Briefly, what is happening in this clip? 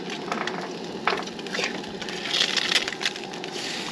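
Food frying in a pan on a propane camp stove.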